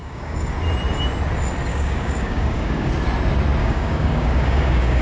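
A steady low engine rumble with a broad noisy hiss above it, fading in over the first second.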